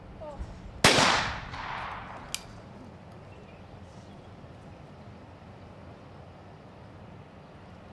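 One shotgun shot from a trap shotgun about a second in, with its echo trailing off for about a second. The shot breaks the clay target. A short sharp click follows about a second and a half later.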